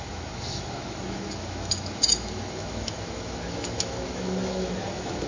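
Adjustable wrenches clinking against the oil catch can's metal hose fittings as the fittings are turned and tightened: a few light, scattered metallic clicks, the loudest about two seconds in. A steady low hum runs underneath.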